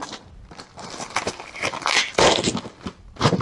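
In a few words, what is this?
plastic bag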